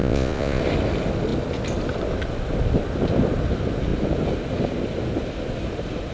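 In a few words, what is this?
wind noise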